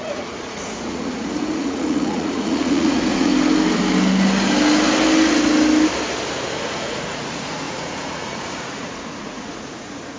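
Stagecoach London double-decker bus 15108 pulling away from a stop, its drivetrain whine getting louder for about six seconds, then dropping off suddenly and fading as it drives away.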